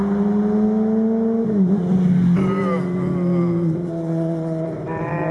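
Motorcycle engine running under throttle, its pitch climbing steadily and then dropping about one and a half seconds in; further engine notes follow, changing in pitch.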